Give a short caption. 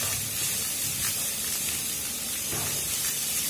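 Egg fried rice sizzling in a ceramic-coated frying pan, a steady high hiss throughout.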